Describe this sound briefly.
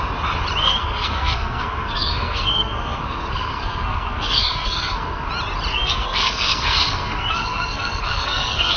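Birds chirping.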